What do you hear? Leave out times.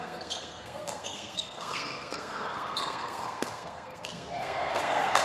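Pickleball rally.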